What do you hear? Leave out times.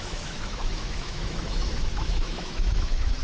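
Shallow creek water trickling and running over stones, a steady hiss.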